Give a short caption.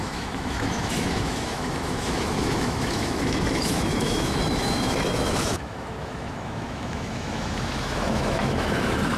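Trolleybuses and other vehicles passing on a city street.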